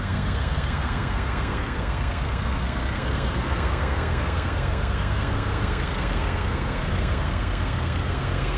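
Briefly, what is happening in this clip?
Vintage farm tractors driving past one after another at close range, their engines running with a steady low note.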